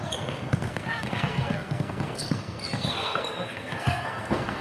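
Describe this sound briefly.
Basketball game in a large gym: a ball dribbling on the hardwood court with sneakers squeaking, under steady shouting from players and spectators that echoes around the hall.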